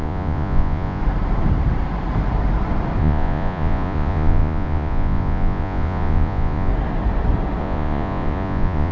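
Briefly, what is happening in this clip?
In-cabin driving noise of a 2022 Hyundai Tucson with a 1.6-litre engine cruising on a paved road: steady tyre and road noise with engine hum.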